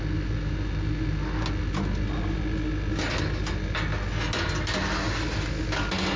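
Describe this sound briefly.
Gas furnace's draft inducer motor running with a steady hum.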